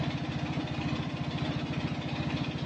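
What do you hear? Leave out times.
An engine running steadily at an even speed.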